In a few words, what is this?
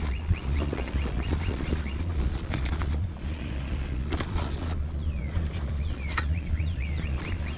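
bird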